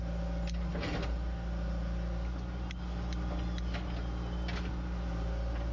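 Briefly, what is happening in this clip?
Excavator engine running steadily.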